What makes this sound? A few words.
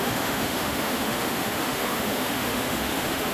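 creek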